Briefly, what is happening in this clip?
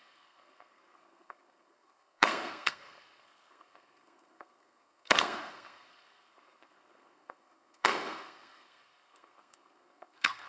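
Aerial firework shells going off.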